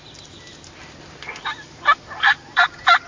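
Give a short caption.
Turkey yelping.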